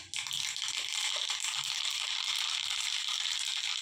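Fenugreek and yellow mustard seeds sizzling and crackling in hot oil in a small steel tadka ladle, a dense crackle that starts suddenly about a third of a second in: the seeds spluttering as the tempering (tadka) is made.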